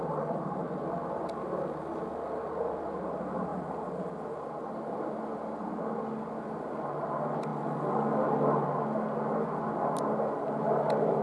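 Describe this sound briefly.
Military helicopter flying past.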